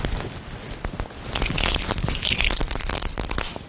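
A fibrous Trachycarpus palm leaf strip being pulled and split by hand, giving a faint run of small irregular crackles from the strained fibres, starting about a third of the way in.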